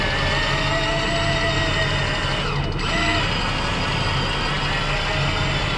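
Banax Kaigen electric fishing reel's motor running steadily, winding in line from a deep drop with a fish on, a whine of several steady tones over a low engine hum.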